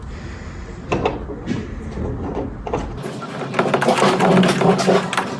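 Small clicks and scraping as hands twist and handle the brass caps on an air handler's quick-connect refrigerant fittings, with sleeve rustle. The handling gets busier from about two and a half seconds in.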